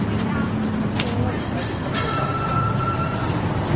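Busy street ambience: a steady low rumble of traffic with people talking in the background. A sharp click comes about a second in, and a thin steady tone lasts about a second from just after the two-second mark.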